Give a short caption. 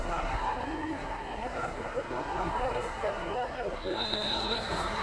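Indistinct chatter of many voices echoing in a large gym hall.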